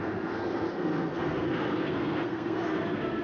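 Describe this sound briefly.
Boeing 777 freighter's two GE90 turbofans at takeoff thrust as the jet climbs out and passes overhead.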